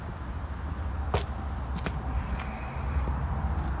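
Footsteps on a concrete path: two sharp steps, about one and a half seconds in and again just after two seconds, over a steady low rumble.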